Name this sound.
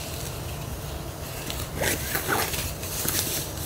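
fabric rustling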